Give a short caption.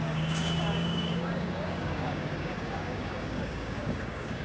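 Steady road and traffic noise of a vehicle moving along a highway.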